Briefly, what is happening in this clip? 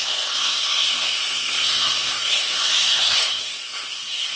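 A power tool runs steadily with a high-pitched grinding noise.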